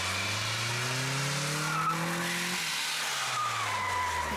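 Old Toyota Camry sedan, running on baby oil in place of engine oil, driven hard through a turn. Its engine revs up for nearly three seconds and then drops off while the tyres squeal.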